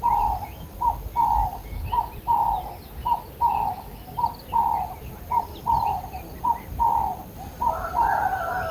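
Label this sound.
bird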